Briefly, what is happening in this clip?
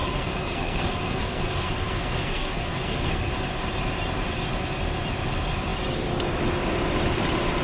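Cabin noise of an express coach at highway speed: steady engine drone and tyre roar, with light jangling rattles from the cabin.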